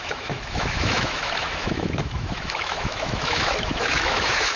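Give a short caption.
Wind buffeting the microphone over choppy water washing against a kayak's hull.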